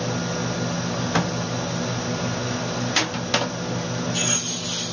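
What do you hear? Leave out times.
Table saw running steadily with a constant motor hum, its blade cutting through wooden board in four short hissing bursts.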